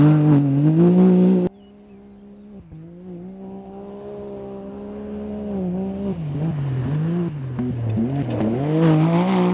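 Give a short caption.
Can-Am Maverick X3 side-by-side rally car's engine revving hard, its pitch rising and falling through the bends as it passes close.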